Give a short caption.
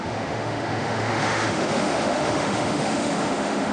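Heavy diesel truck with a drawbar trailer driving past close by.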